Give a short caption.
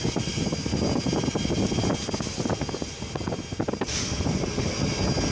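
A passenger ferry's engine running steadily under way, mixed with wind buffeting the microphone.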